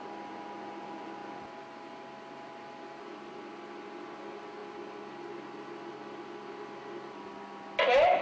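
Steady machine hum with several steady tones. A brief loud burst comes near the end.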